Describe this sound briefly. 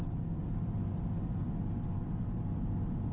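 Bus engine and road noise heard from inside the passenger cabin while driving.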